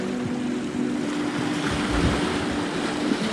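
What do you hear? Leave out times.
Wind and sea surf washing against the rocks, heard as a steady rush on a body-worn camera's microphone, with faint sustained low tones underneath.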